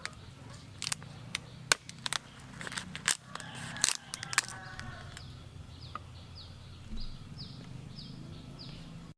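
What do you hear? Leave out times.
Large kitchen knife chopping through a cooked lobster's shell onto a wooden cutting board.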